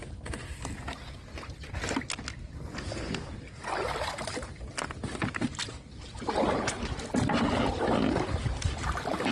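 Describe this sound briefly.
Hands splashing and rummaging in shallow marsh water among lotus leaves and weeds, with trickling drips and irregular small knocks.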